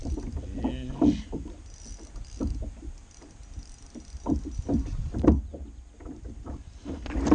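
Scattered knocks and thumps of fishing gear being handled in a plastic fishing kayak, over a low rumble, with three stronger knocks about two thirds of the way through.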